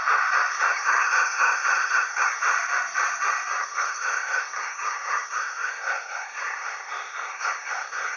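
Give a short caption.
OO-gauge model train wheels running on the rails.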